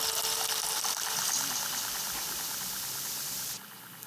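A guitar chord ringing out and fading away, leaving a faint hiss that cuts off suddenly near the end.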